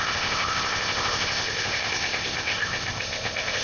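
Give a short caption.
An engine running steadily with a fast knocking pulse.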